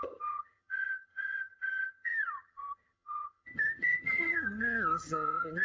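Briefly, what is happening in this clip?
A person whistling a tune through pursed lips: short, clear separate notes, some held and some sliding, with brief gaps.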